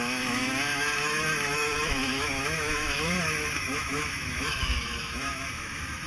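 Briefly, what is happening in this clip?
KTM 150 SX two-stroke motocross engine being ridden hard, its revs rising and falling over and over through throttle and gear changes.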